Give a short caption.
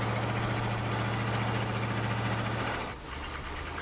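1977 Dodge D150 pickup's engine running and being revved.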